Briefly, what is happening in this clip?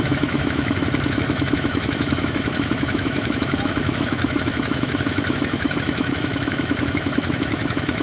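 Single-cylinder diesel engines of two-wheel hand tractors running steadily at working speed as they drag levelling boards through a flooded rice paddy.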